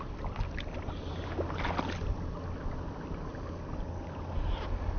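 Steady low rumble of wind buffeting the microphone, with a few brief handling knocks and rustles about two seconds in and again near the end.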